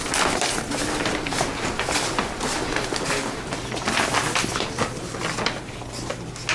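Newspaper pages rustling, with scattered soft clicks and rustles of paper being handled and moved.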